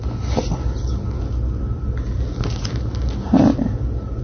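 Tarot cards handled and slid one past another, with soft rustles and faint clicks of card stock over a steady low hum, and one brief louder sound about three and a half seconds in.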